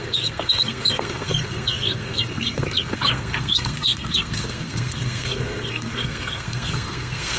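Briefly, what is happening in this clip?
Newly hatched ducklings peeping.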